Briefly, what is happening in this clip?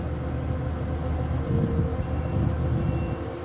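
Heavy equipment engines running steadily on a job site.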